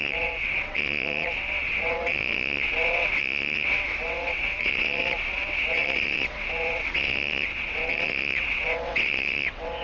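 Frog chorus: rhythmic, pitched croaking calls repeating about once a second, each with a shrill higher note alongside. A steady low electrical hum underneath.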